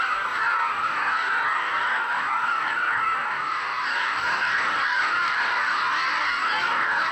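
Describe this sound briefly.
A large flock of geese honking: a dense, continuous chorus of many birds calling at once, from waterfowl feeding in great numbers.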